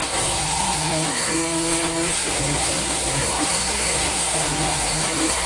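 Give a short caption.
Sawmill saw cutting through a large trembesi (rain tree) log, running steadily under load. Its pitch sags and recovers again and again as the blade bites into the wood.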